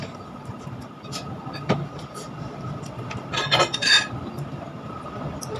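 Metal spoon and fork scraping and clinking against a plate with a few quiet, scattered strokes; a brief cluster of scrapes about three and a half seconds in is the loudest.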